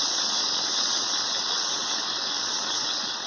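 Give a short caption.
Cicadas singing in chorus.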